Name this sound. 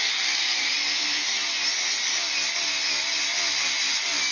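angle grinder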